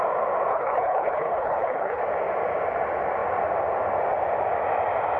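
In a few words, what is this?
jet engine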